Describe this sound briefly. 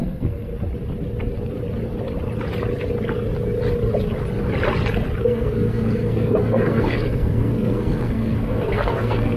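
Fishing kayak on the water.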